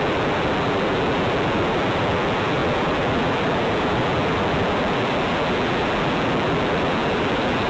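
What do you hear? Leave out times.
Radio-controlled Tiger Moth model biplane in flight, heard through its onboard camera's microphone: a loud, steady rush of motor and airflow noise.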